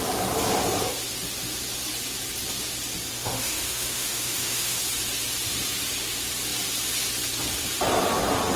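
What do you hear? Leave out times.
Handheld gas torch hissing steadily as its flame is played over stir-fried greens in a hot pan, to give them a smoky wok hei flavour, with the greens sizzling. A few sharp knocks along the way.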